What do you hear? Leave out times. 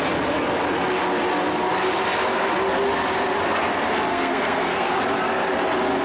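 Dirt-track stock trucks racing together: several engines at high revs blend into a loud, steady drone whose pitches shift slightly as the trucks pass.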